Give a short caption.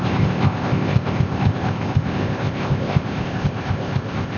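A band sawmill's power unit running steadily with a dense, even mechanical drone and a fast low pulsing, idling while the log is loaded rather than sawing.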